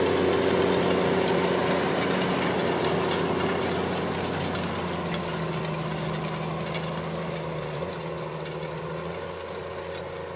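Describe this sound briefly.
Diesel engine of a Challenger MT765 rubber-tracked tractor running steadily under load while pulling a Väderstad Rapid seed drill.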